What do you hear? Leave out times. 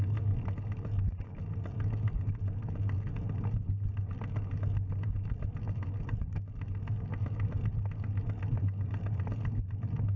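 Steady low rumble of wind and road noise on a bicycle-mounted camera while riding.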